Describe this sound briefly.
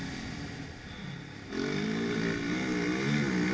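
Yamaha YZ450F single-cylinder four-stroke motocross engine riding under throttle.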